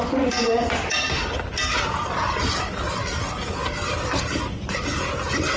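A utensil stirring a creamy eggnog mixture in a stainless saucepan heating on the stove. A few sharp clinks against the pan come in the first two seconds, then a steady scraping hiss of stirring.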